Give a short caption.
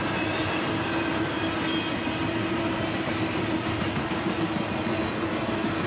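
Norfolk Southern double-stack intermodal train's loaded well cars rolling past steadily, steel wheels running on the rails, with a steady tone held over the rumble throughout.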